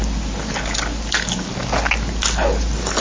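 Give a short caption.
Close-miked mouth sounds of eating instant noodles.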